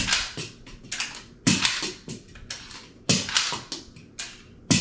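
A pistol being worked in a dry-fire drill with dummy rounds: four sharp metallic clacks about a second and a half apart, each followed by a few lighter clicks, and no shot.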